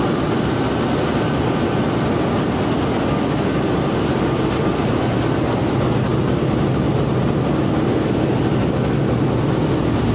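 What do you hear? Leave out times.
Loud, steady machinery din in the engine room of an LNG carrier with dual-fuel diesel-electric propulsion: running machinery blends into one dense hum with a few faint, steady whining tones.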